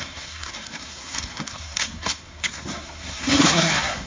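Irregular knocks and clatter from plastic wheelie bins being handled, with a louder scraping rustle near the end as Christmas tree branches are pushed into a bin. A steady low hum from the inflatable costume's blower fan runs underneath.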